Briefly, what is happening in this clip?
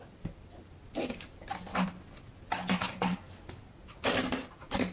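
Plastic toy airplanes and a toy helicopter being handled and set down on a tabletop: irregular clicks, taps and knocks of hard plastic.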